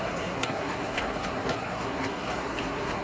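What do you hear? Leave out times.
A person chewing a mouthful of pan-fried Pacific saury patty with the mouth closed: faint, irregular little clicks and ticks, over a steady low background hum.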